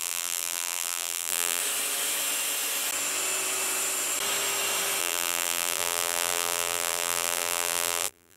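Electric belt sander running with a plywood workpiece pressed against its belt, sanding it to shape; the sound cuts off suddenly near the end.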